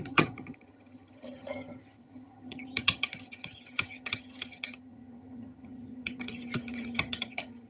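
A metal teaspoon clinking against the inside of a mug while stirring a hot drink, in irregular runs of quick clinks, with a steady low hum underneath.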